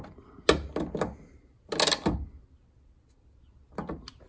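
Hand ratchet and socket tightening the sliding-door latch bolts: a few clusters of short metallic clicks and knocks, the loudest about two-thirds of a second and two seconds in.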